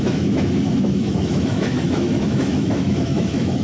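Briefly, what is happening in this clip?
Passenger train carriage running steadily along the track, heard from on board: a continuous loud rumble of wheels on the rails with a clickety-clack.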